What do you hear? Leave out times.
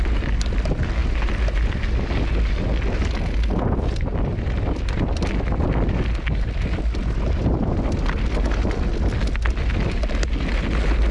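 Wind buffeting an action camera's microphone with a constant low rumble, over a mountain bike rolling down a loose, rocky trail: knobby tyres crunching over gravel and the bike rattling, with many small clicks and knocks from stones.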